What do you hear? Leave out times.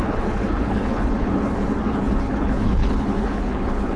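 Steady road and engine noise of a car cruising at motorway speed, heard from inside the cabin.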